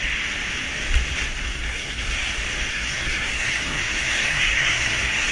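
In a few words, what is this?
skis on snow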